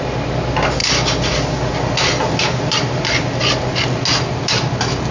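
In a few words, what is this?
tongs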